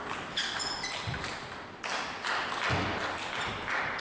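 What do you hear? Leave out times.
Table tennis ball clicking off bats and the table in rallies, short sharp ticks coming and going through the whole stretch, with people's voices in the background.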